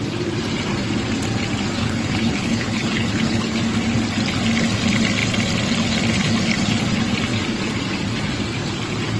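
Chicken pieces sizzling and bubbling in a steel pot on the hob, a steady crackling hiss that swells a little toward the middle, over a faint steady low hum.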